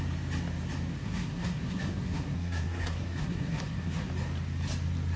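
Cars of a ride-on scale model freight train rolling slowly past, their wheels clicking over the rail joints a few times a second over a steady low hum.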